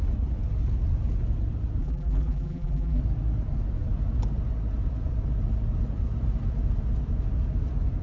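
Steady low rumble of a Ford vehicle driving on the road, engine and tyre noise heard from inside the cabin.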